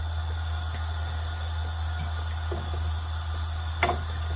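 A steady low hum, then about four seconds in a single sharp clack as a nylon slotted spatula scrapes into a nonstick frying pan and slides under a toasting burger bun to turn it.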